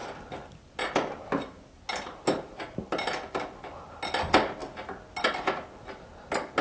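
Steel open-end wrench clinking against the shift-linkage adjustment nut as it is repositioned and turned to tighten the nut: a string of sharp, irregular metal clinks, about two a second.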